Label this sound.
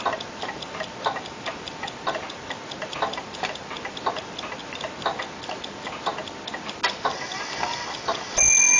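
clock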